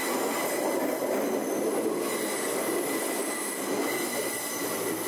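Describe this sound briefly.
A diesel multiple unit passenger train running past a station platform.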